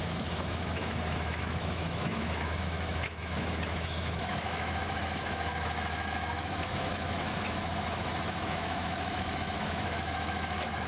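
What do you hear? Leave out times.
Heavy diesel engines of a Komatsu PC200 hydraulic excavator and a SANY rotary drilling rig running, a steady low drone.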